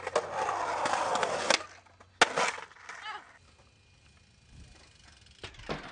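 Skateboard wheels rolling on concrete, then a sharp crack of the board about one and a half seconds in and a louder board impact a moment later, the wheels rolling on briefly after it. A few more sharp board clacks come near the end.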